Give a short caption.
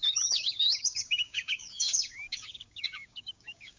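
Female oriental magpie-robin (kacer) calling.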